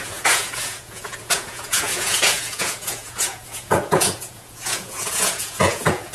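Kitchenware being handled at a counter: a string of irregular clinks, knocks and scrapes, with a few louder knocks about three and a half seconds in and again near the end.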